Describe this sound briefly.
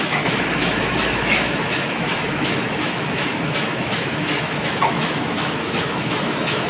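CHM-1400 four-reel paper sheeter running steadily, sheeting 65 gsm offset paper: a continuous mechanical noise with a fast, regular clicking through it.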